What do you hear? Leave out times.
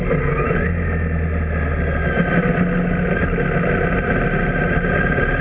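Motorcycle engine running while riding, its note rising and falling with the throttle, with road and wind noise, recorded by a Garmin VIRB Ultra 30's microphone.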